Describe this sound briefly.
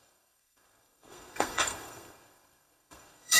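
Metal spoon clinking against a glass mixing bowl as raw chicken pieces are stirred.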